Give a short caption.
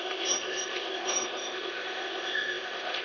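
A Cat 304E mini excavator's diesel engine runs steadily at working speed with a whine from its hydraulics as it digs and dumps dirt. There are a few faint knocks from the bucket.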